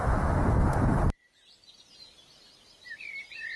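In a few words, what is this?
ambient noise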